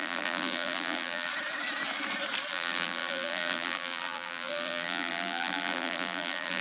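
Sur Ron X electric dirt bike's motor whining, its pitch rising and falling with speed, over a steady rush of wind and trail noise.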